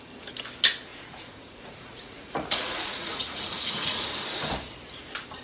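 A light click about half a second in, then water running from a tap for about two seconds before it stops.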